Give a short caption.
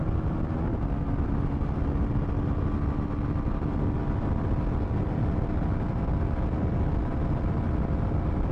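Bajaj Pulsar NS400Z's single-cylinder engine held at steady high revs at about 145–150 km/h, under heavy wind rush on the microphone.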